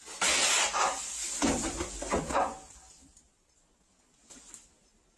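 Old bone-dry wooden shelf frame being smashed apart: a loud crash of wood about half a second in, then cracking and creaking with a sharp knock, all over within about three seconds.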